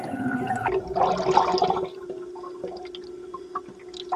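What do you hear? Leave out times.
Water gurgling and splashing around a scuba diver at the surface.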